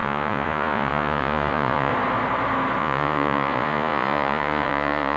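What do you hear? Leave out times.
Diesel engines of articulated lorries pulling away close by, one after another, a deep steady engine drone.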